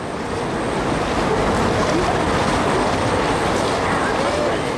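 A steady rushing outdoor noise swells to its loudest about two to three seconds in and then fades, with a few faint wavering tones in it.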